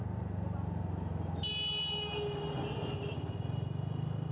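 Scooter engine running with road and wind noise as it rides along in traffic; a vehicle horn honks about one and a half seconds in, sounds for about a second and trails off.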